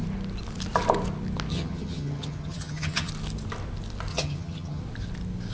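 Kitchen knife splitting a raw chicken breast on a wooden chopping board: wet squishing of the flesh with scattered sharp clicks of blade on bone and board, the loudest about four seconds in.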